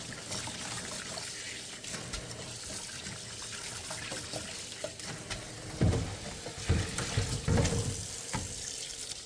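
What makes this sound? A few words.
water tap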